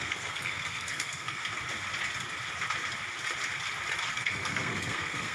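Heavy hail and rain falling on and into a house whose roof tiles have blown off. It is a steady, dense hiss with scattered small impacts.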